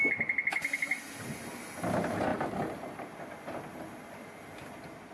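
Hiroshima Electric Railway 1900-series tram: an electric bell trills rapidly for about a second, then a short rush of noise about two seconds in, over the car's steady running noise.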